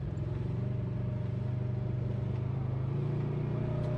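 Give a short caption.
Drivetrain noise at the front differential of a 2018 1000XP High Lifter while it is driven.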